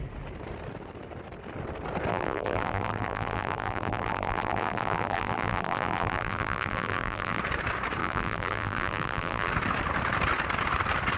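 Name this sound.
car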